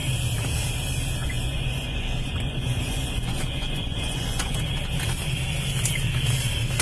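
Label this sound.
car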